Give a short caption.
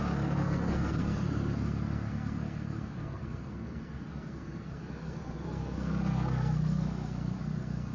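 Motor vehicles passing on a road.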